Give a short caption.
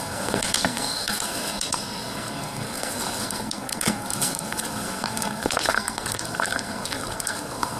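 Plastic food containers, bottles and a metal spork being handled and set down on the forest floor: a run of sharp irregular clicks and clacks, some in quick pairs, over a faint steady hiss.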